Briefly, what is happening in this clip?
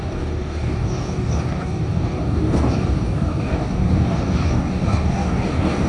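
Heavy diesel truck engine, a Mercedes-Benz MBE900, running steadily.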